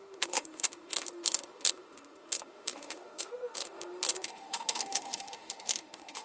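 Plastic makeup cases and palettes clicking and tapping as they are picked up off and set down on a glass shelf, a quick, irregular run of sharp clicks.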